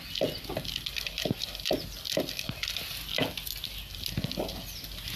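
Wooden masher churning saag in an aluminium pot, knocking irregularly against the pot, as maize flour is worked in to thicken it. The loudest knocks come about two seconds in and again about three and a half seconds in.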